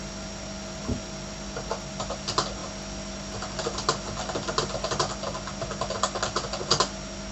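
Typing on a computer keyboard: a run of irregular keystrokes that starts about a second in and stops shortly before the end.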